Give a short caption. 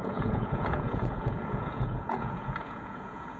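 Bicycle rolling over rough city pavement, heard through a camera mounted on the bike: a continuous rumble of tyres and road with many sharp knocks and rattles from the bumps.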